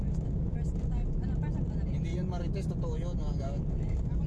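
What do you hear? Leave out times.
Steady low rumble of a moving car heard from inside the cabin, engine and road noise, under people talking.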